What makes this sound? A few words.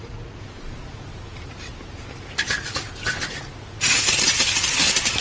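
aerosol can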